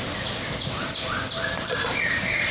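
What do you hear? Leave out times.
Wild birds chirping in woodland.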